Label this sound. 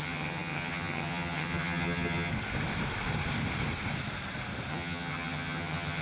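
off-road vehicle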